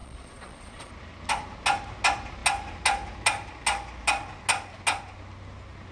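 Hand hammer striking a metal locomotive fitting: about ten even blows, roughly two and a half a second, each with a short metallic ring, starting nearly one and a half seconds in.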